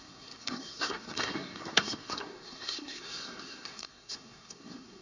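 Sheets of paper rustling at a lectern as pages are handled and turned, with a few light clicks and knocks, the sharpest about two seconds in.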